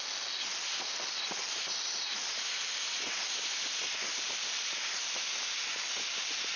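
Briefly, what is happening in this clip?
Rotary water-bottling machine running: a steady, loud hiss.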